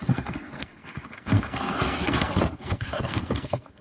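Boxed Funko Pop figures being pulled out of a cardboard shipping carton: three dull cardboard knocks a little over a second apart, the middle one loudest, with scraping and rustling of the boxes against each other and the carton.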